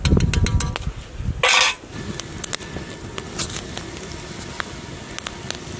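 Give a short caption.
Wood fire crackling and popping under a cooking pot.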